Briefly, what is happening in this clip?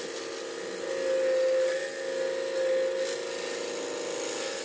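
Electric scroll saw running, its reciprocating blade cutting through a wooden board with a steady hum and rasp.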